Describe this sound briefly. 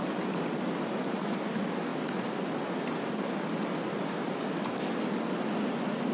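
Computer keyboard typing.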